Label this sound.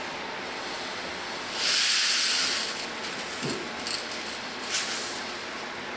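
pouring pellets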